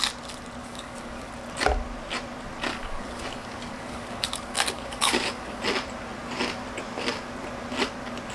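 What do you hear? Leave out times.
Crispy batter of fried chicken crunching as it is pulled apart by hand and bitten and chewed: irregular crisp crunches and crackles.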